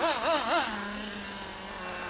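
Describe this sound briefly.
Small two-stroke nitro engines of Traxxas T-Maxx and S-Maxx RC trucks, revving up and down as the trucks drive. The pitch climbs and drops again and again.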